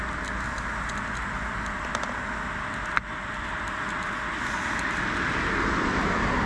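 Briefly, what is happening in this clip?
Road traffic running steadily.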